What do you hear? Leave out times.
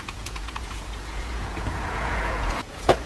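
Hand-assembly noises from an angle grinder being put back together: the armature is slid into the motor housing and the aluminium gear head is seated onto it. Metal and plastic parts knock and click.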